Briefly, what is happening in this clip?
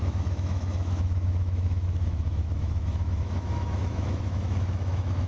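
Freight train led by GE AC4400CW diesel locomotives pulling out under power, a loud, steady low engine drone with the rumble of the train rolling by.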